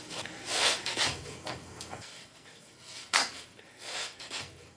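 Soft scuffs and light knocks of handling: earmuffs being picked up and put on, and hands moving the wooden sled board on the table saw's steel top, with a sharper click about three seconds in.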